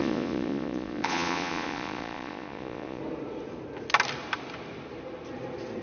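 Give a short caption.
Carrom striker flicked into the centre cluster for the break.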